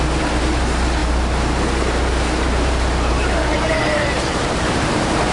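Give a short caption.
Water rushing and splashing along the hull of a moving boat, a steady noise over a low rumble, with wind on the microphone.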